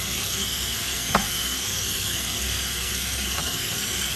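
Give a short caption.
Steady hiss of steam from a pot of vegetable broth cooking on the stove.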